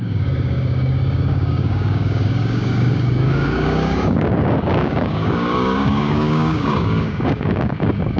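Hyosung GT650R's V-twin engine pulling away from a standstill, its note rising through the gears. The climb is interrupted by a gear change about four seconds in and another near the end.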